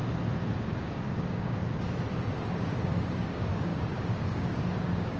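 A steady low rumble of outdoor city street ambience, even, with no distinct events standing out.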